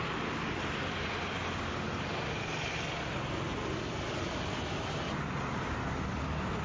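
Steady road traffic noise, with motor vehicle engines running.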